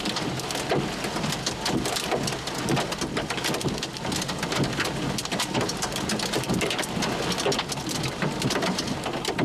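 Heavy rain pelting a vehicle's roof and windshield: a dense, uneven patter of drops, loud and steady.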